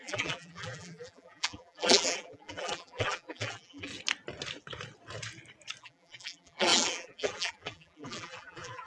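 Close-miked eating of rice with tomato chutney by hand: wet chewing and mouth smacks mixed with small clicks of fingers working the rice on steel plates. Two louder, longer mouth sounds come about one and a half seconds in and again about six and a half seconds in.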